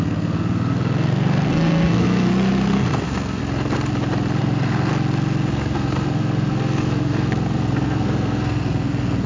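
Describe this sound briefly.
A 2008 Suzuki V-Strom 650 motorcycle's V-twin engine running through a Delkevic aftermarket exhaust while riding a dirt track.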